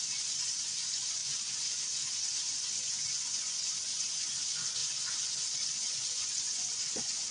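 Chicken pieces and onions sautéing in oil in a frying pan, giving a steady sizzling hiss.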